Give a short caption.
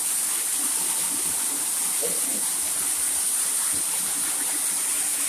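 Small waterfall pouring onto a jewelled ornament and splashing into a shallow pool, a steady rush of falling water.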